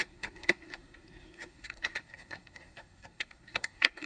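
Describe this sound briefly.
A handheld label maker being handled.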